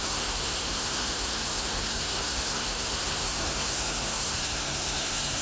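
Waterfall: water pouring down a rock cliff, a steady hiss of falling water.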